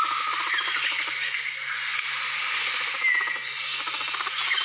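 A steady, dense chorus of frogs and insects, with a few short chirps above it.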